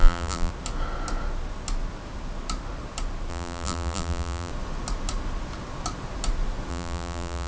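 Computer mouse clicking faintly at an irregular pace, about fifteen short sharp clicks, over a low steady hum.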